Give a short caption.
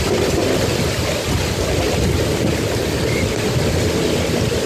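Light rain falling on a lake's surface and its lily pads: a steady patter of drops.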